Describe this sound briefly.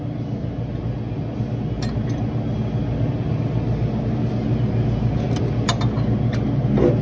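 Hand tools clicking and tapping on a forklift engine's fasteners during a head gasket teardown.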